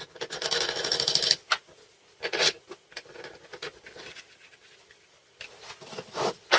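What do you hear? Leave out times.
Small metal and wooden clamp parts (a threaded rod, nuts and plywood blocks) being handled and fitted together on a wooden tabletop: scattered clicks, knocks, scrapes and light metallic rattles.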